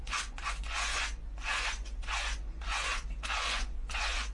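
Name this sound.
razor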